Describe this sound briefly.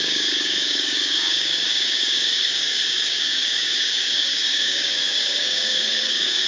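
Insect chorus, a steady high drone that never varies in loudness.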